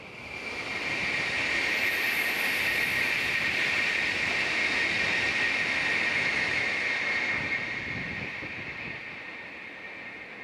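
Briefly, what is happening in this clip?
Tokaido Shinkansen N700-series bullet train passing at speed.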